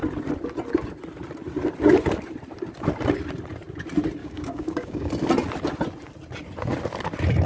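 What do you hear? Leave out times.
Rustling and rubbing of a filled sack brushing against the phone microphone, with uneven knocks of handling, muffled and close.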